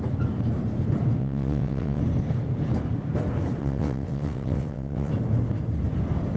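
Freight train boxcars rolling past: a steady low rumble of steel wheels on the rails, with scattered clacks and knocks from the wheels and cars.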